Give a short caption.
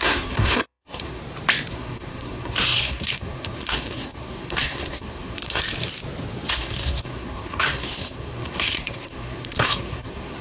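Slime being squeezed and pressed by hand.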